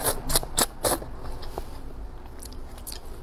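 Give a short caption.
Close-up slurping and chewing of wide noodles in broth: wet mouth clicks throughout.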